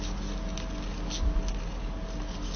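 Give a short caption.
Small scissors snipping through paper: a scatter of short, faint snips and clicks as pieces are cut out one by one.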